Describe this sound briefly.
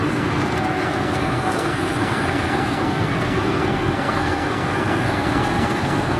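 Golf cart on the move: a steady rumble of tyres and running gear.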